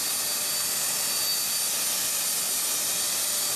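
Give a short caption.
Plasma torch of a Ficep Gemini CNC table cutting metal plate: a loud, steady hiss with a thin high whine.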